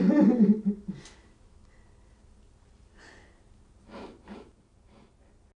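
A woman sobbing: a strong, shaky sob in the first second, then faint breaths and a shorter sob about four seconds in, before the sound cuts to silence near the end.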